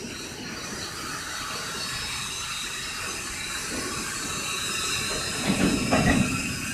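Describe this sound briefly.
Freight train of open-top gondola cars rolling past, the steel wheels on the rail making a steady rumble with a high, continuous wheel squeal over it.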